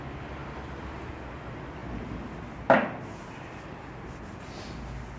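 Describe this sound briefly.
Hand work on a bare four-cylinder engine block being assembled.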